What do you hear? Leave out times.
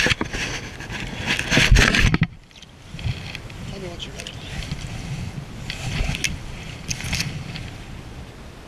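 Irregular scraping, knocking and splashing as a fish is handled and unhooked in a landing net in shallow water, with rubbing close to the camera's microphone.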